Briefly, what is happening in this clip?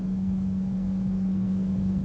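Motorboat engine running at a steady cruising speed, a constant drone that hardly changes, with wind on the microphone and rushing water.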